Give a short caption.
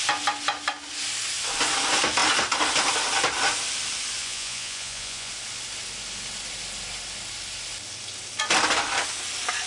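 Raw vegetables sizzling in hot oil in a heavy-bottomed pan as they are sautéed to soften, with a utensil stirring through them in three short bouts.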